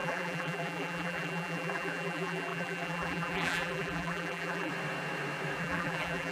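Small CNC milling machine humming steadily with several stacked tones while it runs an automatic touch-probe calibration routine, with a sharp click about three and a half seconds in and a fainter one near the end.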